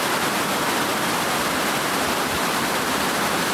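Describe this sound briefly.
Steady rushing of water cascading over stepped rock ledges into a shallow stream, an even hiss with no breaks.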